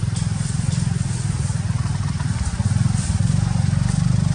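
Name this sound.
engine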